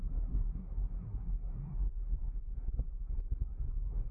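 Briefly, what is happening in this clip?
Tram running on street track, heard from the cab: a steady low rumble of motors and wheels on rail.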